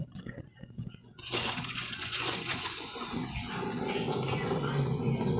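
A few clicks as the water tap is opened, then a little over a second in, a steady rush of water starts filling the automatic washing machine through its inlet hose and valve. Under it is a low hum from the energized water inlet valve. The replaced controller board has the machine in its wash fill.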